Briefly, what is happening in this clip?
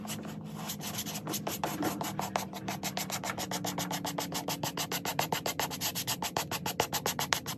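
Stiff-bristled suede brush scrubbed back and forth over suede leather in quick, scratchy strokes.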